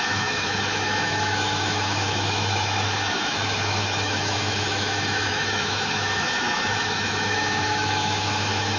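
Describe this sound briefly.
CNC router spindle running steadily while a small end mill engraves a foam cylinder turning on the rotary axis: a steady high whine over a hiss.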